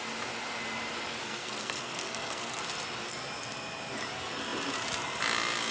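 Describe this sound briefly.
Upright bagless vacuum cleaner running on carpet, its motor giving a steady whine as it sucks up clumps of dust and lint.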